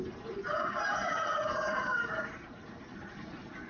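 A single drawn-out bird call, about two seconds long, starting just over half a second in.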